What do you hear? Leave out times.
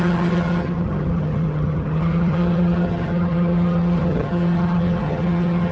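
Race car engine running hard on track.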